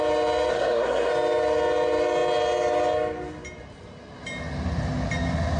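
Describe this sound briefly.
Multi-note train horn sounding.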